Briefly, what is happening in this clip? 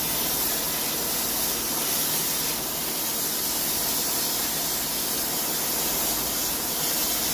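Eastwood Versa Cut 60 amp plasma cutter cutting through a steel truck frame horn: a steady, loud hiss of air and arc.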